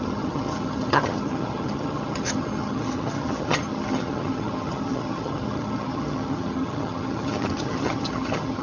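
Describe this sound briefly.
Chef's knife slicing through cooked steak on a plastic cutting board, with a few scattered taps of the blade on the board. A steady low hum runs underneath.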